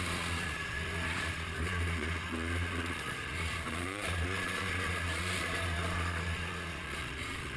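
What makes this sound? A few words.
vehicle engine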